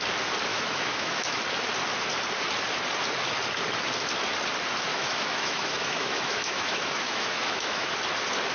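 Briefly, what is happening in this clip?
Steady rain falling on leaves and ground in a thunderstorm.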